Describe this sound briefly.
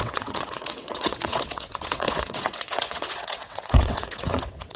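Plastic snack bag crinkling and rustling as it is pulled and torn open by hand.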